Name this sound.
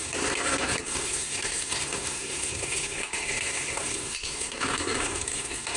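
frying food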